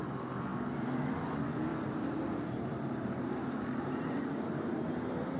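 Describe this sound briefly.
Several BriSCA F1 stock cars' V8 engines running on the track, a loud continuous drone whose pitch rises and falls as the cars accelerate and ease off around the oval.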